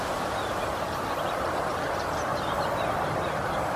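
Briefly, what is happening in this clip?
Steady outdoor background noise, a soft even hiss.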